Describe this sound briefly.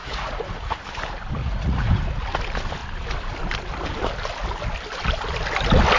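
Wind buffeting the microphone over the rush of running spring-runoff water.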